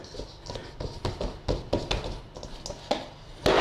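A hand patting and pressing shortcrust pastry dough down into a stainless steel mixing bowl: a run of irregular soft pats and knocks, with one louder thump near the end.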